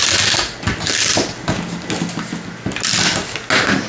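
Stampin' Up! SNAIL adhesive tape runner drawn across paper in three short strokes, the last near the end, laying down double-sided tape.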